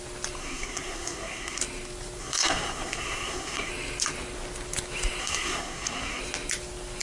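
Handling noise from Loctite Fuse Wrap tape being peeled from its clear plastic backing film, stretched and wrapped around a plastic thumb ring: irregular light clicks and soft crinkles, the sharpest about two and a half seconds in. A faint steady hum lies under it.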